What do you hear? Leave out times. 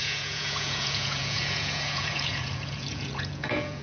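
Tamarind water poured from a steel vessel into a steel pot of masala, a steady splashing hiss.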